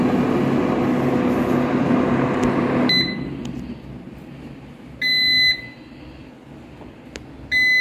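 AGARO air fryer oven's fan running with a steady whir, then cutting out about two and a half seconds in with a short beep; two longer single-tone beeps follow. This is the unit's end-of-cooking alert.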